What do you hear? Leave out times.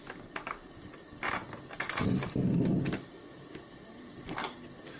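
Fingers picking at and peeling the protective plastic film off a Mophie Power Boost 5200 mAh power bank: scattered small clicks and taps of fingernails and the device's casing.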